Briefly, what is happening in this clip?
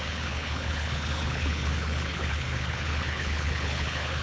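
Renault Megane 1.6i K7M703 eight-valve inline-four petrol engine idling steadily in the engine bay.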